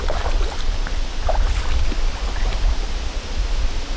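Shallow creek water running steadily, with a few light splashes and small knocks from wading in rubber boots and setting a pot and a plastic water jug down on a fallen log.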